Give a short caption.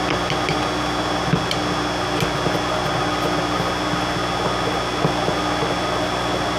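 Scattered small clicks and taps of a screwdriver and screws against an e-bike controller's circuit board and aluminium heatsink as it is unscrewed and taken apart, over a steady background hum.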